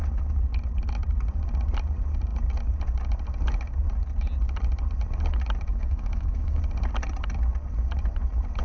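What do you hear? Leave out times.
Mountain bike rolling fast down a gravel dirt trail, heard from a camera mounted on the bike: a heavy, steady low rumble with constant clicking and rattling from the tyres on loose stones and the bike shaking over the bumps.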